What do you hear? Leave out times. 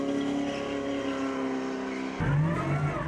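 Toyota GT86 drift car sliding on a wet skid pad, its engine revving up and down as the throttle is worked, with tyre noise.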